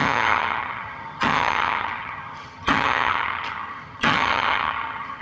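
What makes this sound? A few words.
hammer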